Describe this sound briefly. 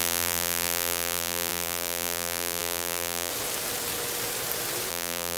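Beef steak slices and garlic cloves sizzling on a hot ribbed grill pan: a steady frying hiss.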